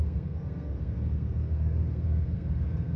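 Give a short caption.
Diesel engine of a Volvo 8700 bus running, a steady low rumble heard from inside the bus.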